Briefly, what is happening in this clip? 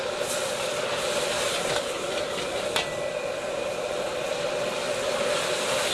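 Gas wok burner burning with a steady rush under a stir-fry of duck slices and green onion, which sizzles in the wok.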